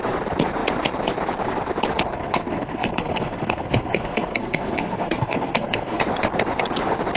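Stylus tip tapping on a tablet's glass screen during handwriting: an irregular run of light, sharp clicks, about four or five a second, starting about half a second in, over a faint steady hiss.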